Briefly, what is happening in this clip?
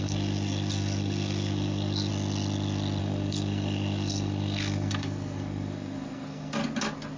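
Hot-air rework station blowing on a surface-mount chip to reflow its solder.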